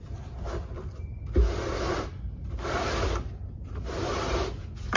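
Plastic lid ring of a 63-gallon drum being twisted on over mesh bug netting: a scraping rub with each turn, several in a row, then a sharp click near the end.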